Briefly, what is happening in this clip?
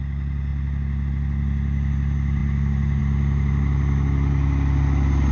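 Loaded log truck's diesel engine running steadily as the truck approaches, growing louder.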